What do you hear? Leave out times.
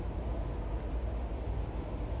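Steady low rumble of city street noise and traffic.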